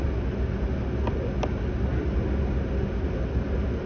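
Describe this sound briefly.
Cabin noise of an Embraer E175 jet taxiing: a steady low rumble and hum from the engines and the rolling airframe, with a few faint clicks.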